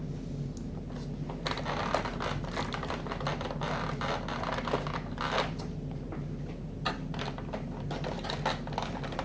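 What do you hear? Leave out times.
Cardboard 3D puzzle pieces being handled and pressed into place on the model: irregular soft clicks, taps and scratches of card against card.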